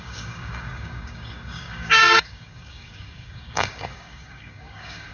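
A single short horn toot about two seconds in, loud and clear over faint outdoor background. A much fainter, briefer sound follows about a second and a half later.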